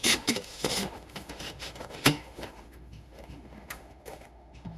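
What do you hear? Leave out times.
Objects being handled: scattered clicks, rubbing and light clatters in two spells, with a quieter pause between.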